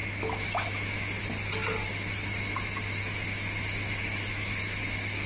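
Wooden spoon stirring simmering chicken broth in a stainless steel pot: faint liquid swishing with a few light knocks of the spoon against the pot, a small cluster of them near the end, over a steady low hum.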